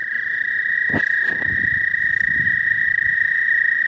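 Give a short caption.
Male toads giving their spring mating trills.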